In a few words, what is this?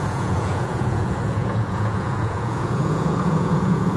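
fire truck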